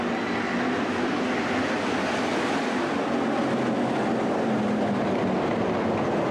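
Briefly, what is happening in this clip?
Dirt-track hobby stock cars racing past close by, their engines running hard under throttle in a loud, steady wall of sound.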